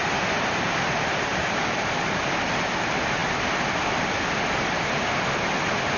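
Swift river water pouring over a low weir: steady rushing of whitewater.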